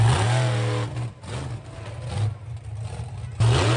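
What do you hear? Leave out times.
Monster truck engine revving hard in repeated throttle bursts, rising and falling in pitch, as the truck drives over a row of junk cars.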